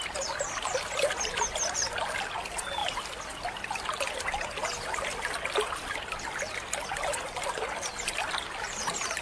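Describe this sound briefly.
A colony of white-eyes (pleci) chattering together: a dense, unbroken mass of overlapping short chirps and twitters.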